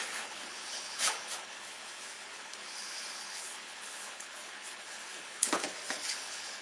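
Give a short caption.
Workshop handling noises over a steady faint hiss.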